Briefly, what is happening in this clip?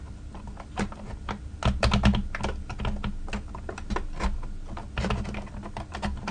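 Irregular small clicks and taps of a laser-cut plywood puzzle box, as a small wooden lever and the pieces around it are nudged and jiggled by hand.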